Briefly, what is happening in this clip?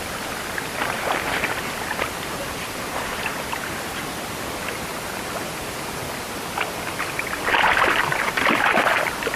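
Water sloshing and splashing close to an inflatable boat as a hooked wels catfish is played on a spinning rod, with scattered small clicks.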